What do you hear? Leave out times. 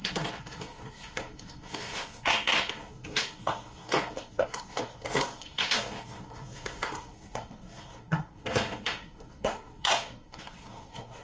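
A cardboard hockey card box being handled and opened: irregular scrapes, taps and rustles as the box slides out of its sleeve and the lid is lifted off, over a steady low hum.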